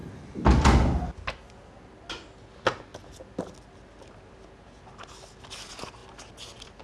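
Light handling noises in a quiet room: a short rustling scrape about half a second in, then scattered small clicks and knocks.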